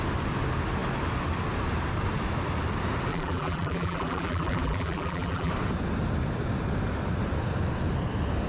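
Steady rushing of fast river water mixed with wind buffeting the microphone. The higher hiss drops away about five and a half seconds in.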